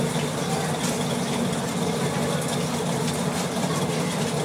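Steady low mechanical hum that stays unchanged throughout, with no clear rhythm.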